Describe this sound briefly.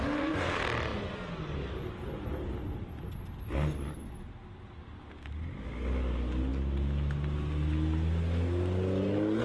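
BMW M2 (F87 LCI) turbocharged straight-six through an Armytrix catless valved exhaust, revving and accelerating away in several rising pulls.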